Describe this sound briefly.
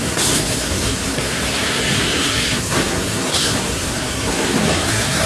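Steady hiss of a milking machine running in a small-ruminant milking parlour.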